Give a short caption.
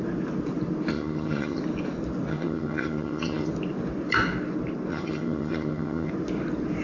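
A man chewing food, with scattered small clicks of a metal fork on a ceramic plate over a steady low hum.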